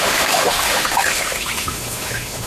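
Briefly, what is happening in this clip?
Small sea waves washing over and trickling off the rocks of a shallow shoreline.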